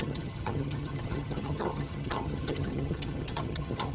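Hailstones beginning to fall, striking the car in scattered sharp knocks, irregular and a fraction of a second to a second apart, over a steady low rush of rain and wind.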